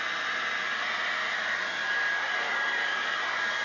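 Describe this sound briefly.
Handheld hair dryer blowing steadily, a constant rush of air with a high whine from its motor.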